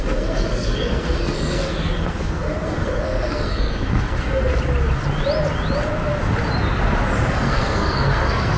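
A pigeon cooing over and over in short arched notes, with small birds chirping higher up and a steady low background rumble.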